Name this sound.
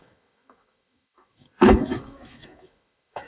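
knock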